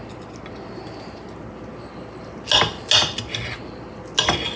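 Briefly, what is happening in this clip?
Metal knife and fork clinking and scraping against a ceramic plate while cutting smoked bacon-wrapped steak: a handful of sharp clinks between quiet stretches.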